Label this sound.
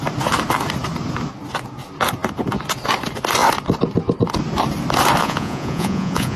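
trowel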